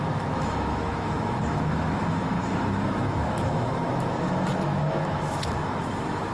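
Eating sounds: chewing fried chicken and rice and handling it by hand, with a few sharp clicks, over a steady background rumble and hum.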